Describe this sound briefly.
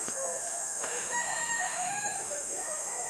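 A bird calling in long wavering notes, over a steady high-pitched hiss.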